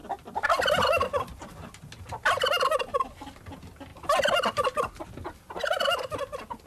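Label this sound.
turkey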